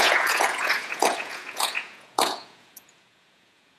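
Audience applause in a lecture hall, dense at first and thinning out over about two seconds, ending in a few last scattered claps.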